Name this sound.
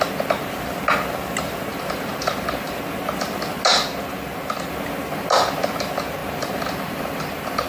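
diecast model car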